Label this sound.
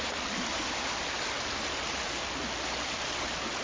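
stream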